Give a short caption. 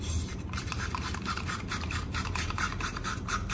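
LED bulb's screw base being twisted into a plastic lamp holder.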